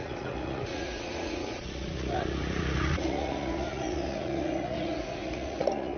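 A 2 HP stainless screw-press juicer running, its motor giving a steady hum, with a louder rushing hiss from about a second in until just before the end.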